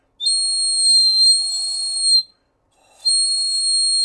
Sound effects > Objects / House appliances
WHSTMech-Blue Snowball Microphone, CU Dog Whistle Nicholas Judy TDC
A dog whistle.
Blue-brand, canine, dog, Blue-Snowball, whistle